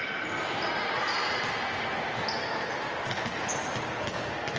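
Basketball game sounds echoing in a large sports hall: the ball bouncing and sneakers squeaking briefly on the wooden court over a steady wash of noise.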